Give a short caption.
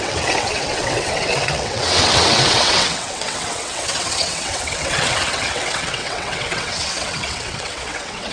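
Model train running past on the layout's track.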